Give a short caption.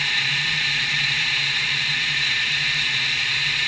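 CNC milling machine running a cut: a steady spindle whir with a strong hiss over it.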